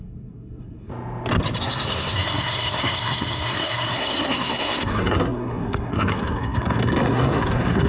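Drill press running with its bit cutting through a flat steel piece, a high screech over the motor hum. There are two cutting runs, with a short let-up just past halfway, and the drill stops near the end.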